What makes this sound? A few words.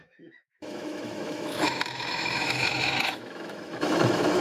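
drill press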